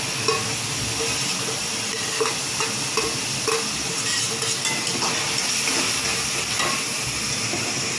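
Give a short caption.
Chopped vegetables sizzling in hot oil in a kadai, with a spoon stirring and scraping through them.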